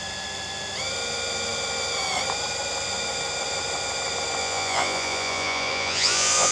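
Electric hand drill boring a rivet hole through thin aircraft sheet metal: a steady motor whine that steps up in pitch about a second in and dips briefly twice under load. Near the end the pitch rises sharply and the drill stops.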